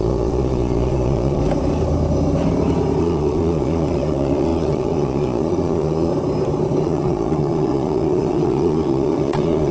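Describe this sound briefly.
Simulated truck engine sound from a Traxxas Sense ESS-Dual sound module on a TRX-4 RC crawler, running steadily at low speed.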